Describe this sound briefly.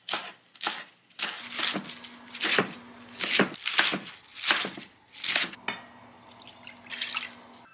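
Chef's knife chopping bok choy and napa cabbage on a wooden cutting board.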